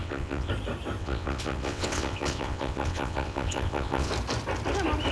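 Steam locomotive running in the distance: a fast, even chuffing over a low rumble.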